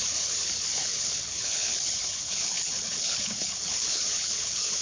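Steady high-pitched insect drone that swells and fades in quick pulses, with a few faint ticks and rustles below it.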